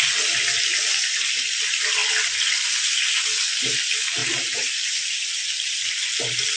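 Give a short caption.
Pomfret fish pieces shallow-frying in oil in a nonstick pan: a steady sizzle.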